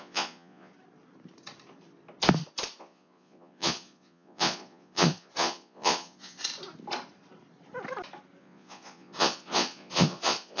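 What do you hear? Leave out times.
Woodworking sounds: a run of sharp, irregular taps and knocks on wood.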